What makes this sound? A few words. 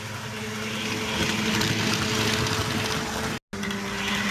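model train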